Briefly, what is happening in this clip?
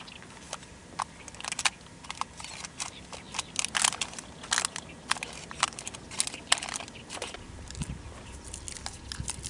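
Chopsticks placing potato pieces into a parchment-lined square mini dutch oven: scattered clicks, taps and paper crinkles.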